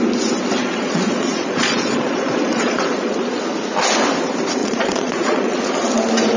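Footsteps scuffing and crunching on a gritty concrete floor in a small, enclosed concrete passage, with one sharp knock about three and a half seconds in.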